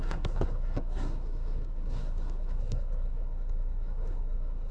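Steady low hum of a running vehicle, with a few short clicks and a soft knock in the first second.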